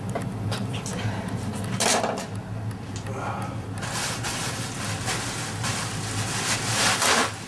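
Clinks and scrapes of objects being handled, with two louder sharp noisy bursts about two seconds in and near the end, over a steady low hum.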